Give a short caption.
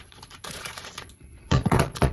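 Plastic bag being torn and pulled open by hand.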